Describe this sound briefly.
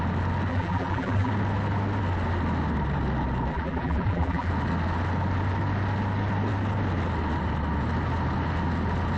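Onboard sound of a quarter midget race car's single-cylinder Briggs & Stratton Animal engine running hard and loud.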